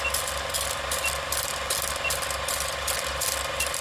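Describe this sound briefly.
Vintage film projector running.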